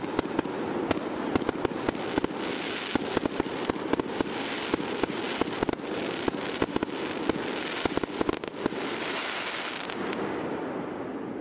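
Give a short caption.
Aerial fireworks in a rapid barrage.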